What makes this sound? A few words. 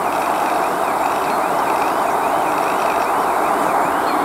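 outdoor ambience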